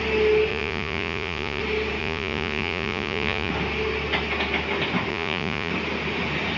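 SANY crawler excavator's diesel engine running under load as the boom and bucket work, with a steady whine that swells briefly about half a second in and again near the end. A few light clanks sound around the middle.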